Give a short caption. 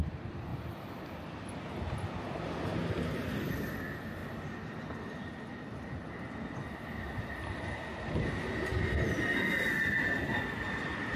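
Street traffic heard from a moving bicycle: a steady wash of passing vehicles.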